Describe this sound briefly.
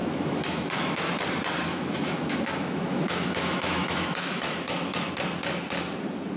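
A hammer striking the edge of a sheet-metal fender panel over a rounded steel anvil, rounding the edge over.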